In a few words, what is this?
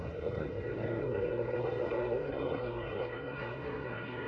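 train horn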